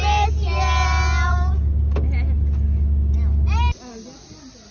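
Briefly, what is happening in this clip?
A group of children singing loudly together inside a van's cabin, over a steady low rumble of the van.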